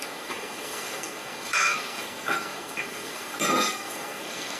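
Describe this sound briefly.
Metal fork clinking against a ceramic plate while spearing salad.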